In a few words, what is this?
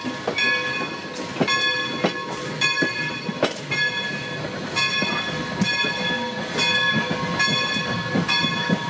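locomotive bell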